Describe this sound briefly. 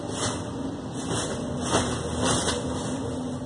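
Shredded newspaper strips rustling and crackling as a cat rolls and paws through the pile, in about ten irregular bursts.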